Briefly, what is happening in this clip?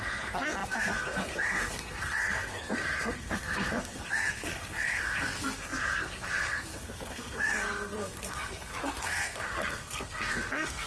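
A flock of domestic ducks quacking over and over, short calls from several birds overlapping.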